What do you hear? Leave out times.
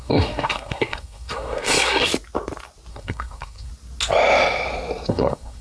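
A man blowing out hard through pursed lips, several separate long breaths, with lip smacks and mouth clicks in between: cooling a mouth still burning from very spicy noodles.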